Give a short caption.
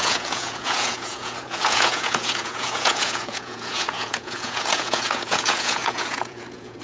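Crumpled brown kraft packing paper crinkling and rustling as hands dig through it in a shipping box, in irregular bursts with short pauses, over a faint steady hum.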